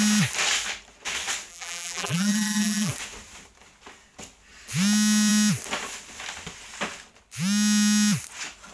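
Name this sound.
buzzer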